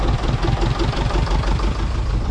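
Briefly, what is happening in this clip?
Sailboat's small inboard diesel engine idling at minimum throttle just after starting, a steady low rumble. It is being run as a test of its newly converted raw-water (saltwater) cooling.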